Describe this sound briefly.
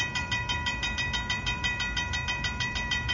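Vintage mechanical railroad crossing bell ringing fast and without a break, its evenly spaced strokes blending into a sustained metallic ring. It keeps ringing because a stalled freight train is holding the crossing active.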